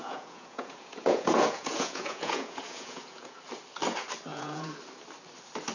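Cardboard collectible-figure box being handled and turned over: scattered rustles and scrapes, with one loud brushing scrape about one and a half seconds in. A man gives a brief hum near the end.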